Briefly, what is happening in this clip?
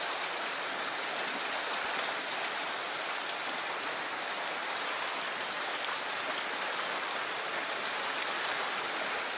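Steady rush of whitewater pouring past rocks in a fast stream channel.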